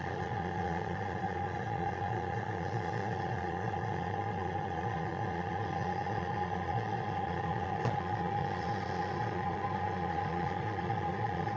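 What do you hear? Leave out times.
A steady hum made of several constant tones, low and mid-pitched, unchanging throughout.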